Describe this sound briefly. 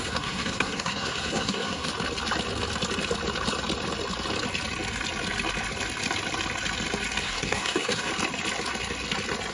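Water running in a steady, unbroken rush at a fish pond.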